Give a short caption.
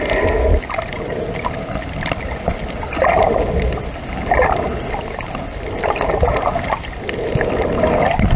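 Muffled underwater water sounds around a camera held by a snorkeler.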